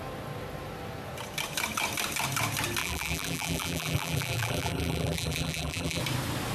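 Fork beating eggs in a stainless steel cup: rapid metal clinking at about five strokes a second, a short pause, then a second, shorter run. A low hum sounds underneath.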